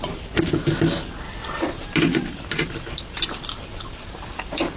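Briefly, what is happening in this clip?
Close-up eating sounds: a person chewing rice and fish curry, with scattered wet mouth clicks and smacks and fingers mixing the rice on a plastic plate.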